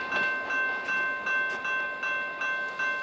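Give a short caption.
Diesel locomotive's multi-chime air horn blowing one long sustained chord as the train passes.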